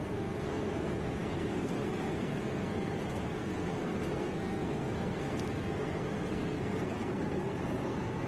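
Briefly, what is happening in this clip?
The jet engines of a Boeing 787-8 airliner running steadily: a loud, even rush with a steady whine.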